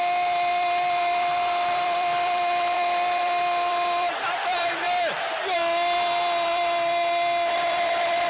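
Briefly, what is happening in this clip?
Radio football announcer's drawn-out goal scream.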